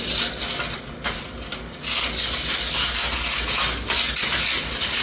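Scissors cutting through black construction paper in a run of short snips, with the paper rustling as it is turned.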